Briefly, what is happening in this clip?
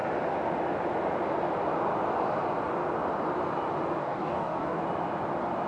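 Boeing 737-800's CFM56-7B turbofan engines at takeoff thrust, a steady, even rushing noise with no clear whine.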